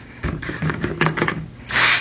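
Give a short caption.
Light clicks and clatters of plastic HO-scale model train cars being handled on a table.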